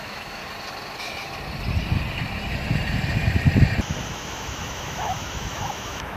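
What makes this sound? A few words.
wind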